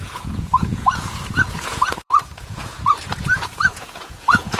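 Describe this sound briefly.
An animal's short, high yelping calls, about a dozen spaced irregularly, over the rustle of leafy undergrowth being pushed through.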